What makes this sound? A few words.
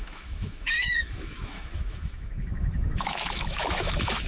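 fish splash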